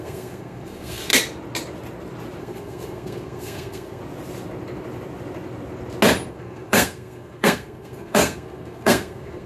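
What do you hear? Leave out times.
Hand hammer striking red-hot high-carbon steel on an anvil while forging a square punch.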